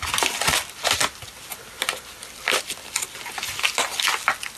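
Paper padded mailer crinkling and tearing as it is worked open by hand, a run of irregular sharp crackles.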